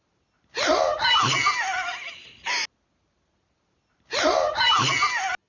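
Two girls crying out "¿Qué?" in shrieks and gasps of fright and surprise as the power comes back on. The outburst comes twice, about half a second in and again near the end, with dead silence around each.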